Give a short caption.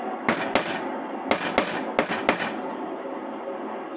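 A steady background drone.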